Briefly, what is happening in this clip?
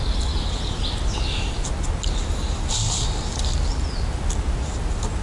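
Birds singing in the woods.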